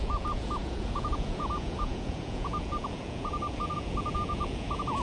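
Minelab Manticore metal detector sounding its target tone, a run of short high beeps in small irregular groups as the coil sweeps a target that the hunter thinks might be a deep can. A steady background rush runs underneath.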